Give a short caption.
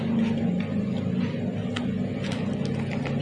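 Hands handling a treble fishing hook and plastic raffia string while tying: a few sharp little clicks.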